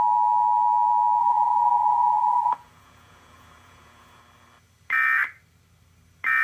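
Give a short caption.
Emergency Alert System test tones. Four buzzy SAME header data bursts come first.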